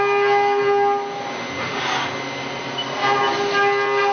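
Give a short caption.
End mill of a five-axis CNC machining centre roughing a metal workpiece under flood coolant.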